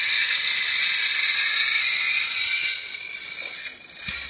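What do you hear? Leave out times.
Clockwork wind-up tin toy fire truck: the key is wound with a few short bursts of ratcheting clicks.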